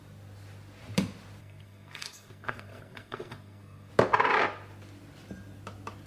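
Stainless-steel mesh sieve being handled on the rim of a glass measuring jug: a sharp clink about half a second in, several lighter taps, then a louder, brief clatter a little past the middle.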